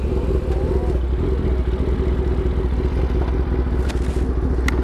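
A Kawasaki sportbike's engine idling steadily, with a couple of short clicks about four and five seconds in.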